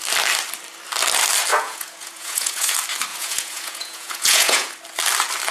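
Plastic bubble wrap crinkling and crackling as it is pulled open and unwrapped by hand, in several bursts of rustling with short pauses between, the loudest about a second in and again about four and a half seconds in.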